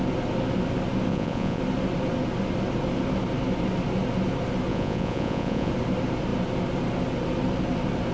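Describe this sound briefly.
Home Decorators Collection Windward 52-inch ceiling fan running steadily: a steady motor hum with several tones over a steady hiss.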